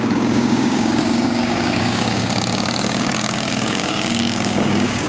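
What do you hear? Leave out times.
Loud motorcycle engines in city traffic, revving and accelerating, their pitch rising and falling through gear changes.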